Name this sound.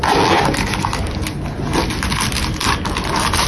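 plastic packaging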